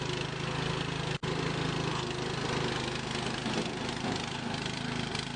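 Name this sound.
engine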